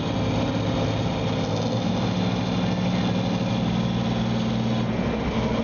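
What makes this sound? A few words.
boat engine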